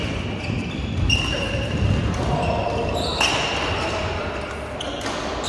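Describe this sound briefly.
Badminton rally in a large hall: shoes squeaking repeatedly on the court mat as players move, with several sharp cracks of rackets striking the shuttlecock.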